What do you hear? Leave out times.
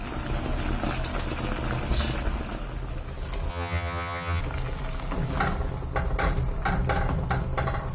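Water bubbling at a rolling boil in a stainless steel pot as kachnar flower buds are briefly blanched.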